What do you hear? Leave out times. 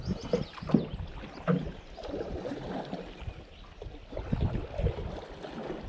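Canoe being paddled.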